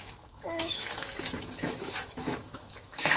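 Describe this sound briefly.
Metal spatula stirring and scraping through a wok of watery curry with pieces of fried fish, the liquid sloshing.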